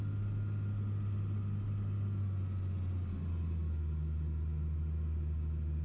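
Case IH tractor's diesel engine running steadily under load, heard from inside the closed cab; its pitch drops a little about three seconds in, with a faint whine above the hum.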